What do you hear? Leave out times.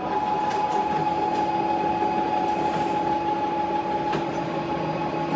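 HP office printer starting up and printing a page.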